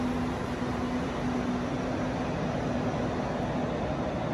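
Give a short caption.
Madrid Metro 2000-series train pulling out of the underground station and running away into the tunnel.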